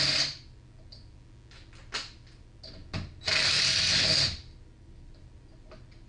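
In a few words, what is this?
impact driver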